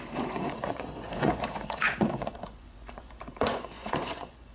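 Clear plastic takeout clamshell container being handled and set down by the wooden serving board: several sharp plastic clicks and knocks, with faint rustling between them.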